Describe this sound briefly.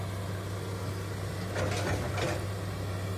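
Crawler excavator's diesel engine running steadily with a low hum.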